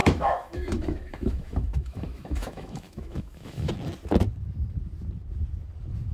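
Children's running footsteps, quick knocks on the floor and wooden deck, with a couple of short high shouts, one at the start and another a little after three and a half seconds in. After that only a low rumble remains.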